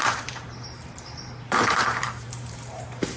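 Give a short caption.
Kiln shelves being handled on cardboard by gloved hands: a few short rustling scrapes.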